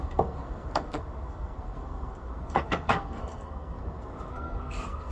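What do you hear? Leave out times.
Scattered clicks, taps and knocks of hand tools being handled against a plywood box.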